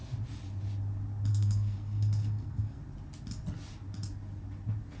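Computer mouse and keyboard clicks in several small clusters, over a steady low hum.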